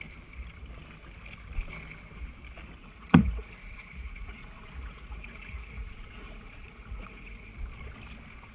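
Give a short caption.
Tandem plastic kayak being paddled, with water lapping and a steady low wind rumble on the microphone. A few sharp knocks break it.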